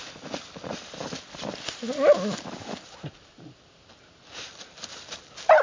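Laika hunting dogs rustling and digging in a heap of dry, snowy reeds, with a short whine about one and a half seconds in and a louder run of excited yelping whines near the end.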